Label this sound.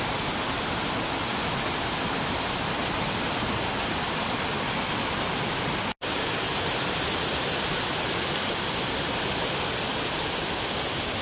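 waterfall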